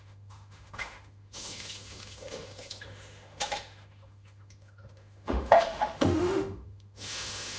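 Kitchen tap water running steadily into a sink from about a second before the end. Before it come a few knocks and a louder clatter, about five and a half seconds in, of things handled at the counter.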